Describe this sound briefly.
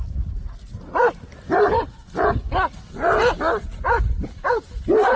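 Kangal shepherd dogs barking over and over in short, quick barks.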